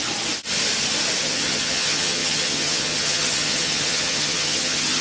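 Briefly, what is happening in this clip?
Steady, loud rushing hiss of the CNC router's running equipment in the shop.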